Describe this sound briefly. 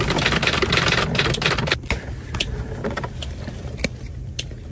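Steel grape-picking shears snipping and trimming a bunch of table grapes.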